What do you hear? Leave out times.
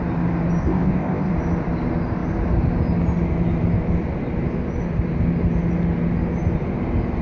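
Very Large Array radio telescope antenna's drive machinery humming steadily as the dish slowly slews to lock onto its next target, a low even drone with a few higher steady tones above it.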